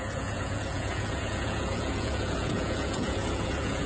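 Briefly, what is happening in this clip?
Scania R580's V8 diesel idling steadily.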